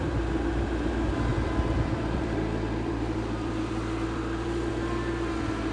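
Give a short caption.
New Holland compact tractor's diesel engine running steadily, fading gradually as the tractor drives away.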